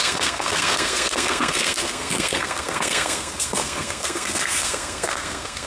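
Footsteps crunching in snow: irregular steps and scuffs at uneven intervals, growing sparser near the end.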